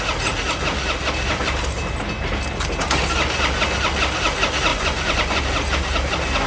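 A car engine being cranked over and over by its starter without catching. Near the end, a train horn begins to sound.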